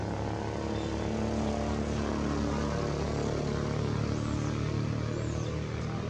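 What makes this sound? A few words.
engine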